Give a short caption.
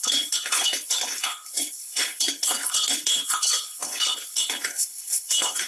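Metal slotted spatula scraping and clinking against a steel pan in rapid irregular strokes as garlic cloves are stirred in hot oil, over a faint sizzle.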